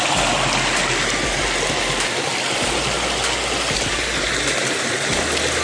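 Shallow creek running and trickling over stones, a steady wash of water.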